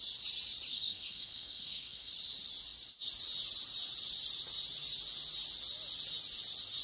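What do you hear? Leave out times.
Insects, crickets by the tags, chirring in a steady high-pitched chorus.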